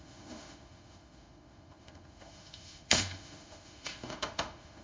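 Metal mobile home skirting panel being handled against a work trailer: one sharp clack about three seconds in, then a quick run of lighter clacks a second later.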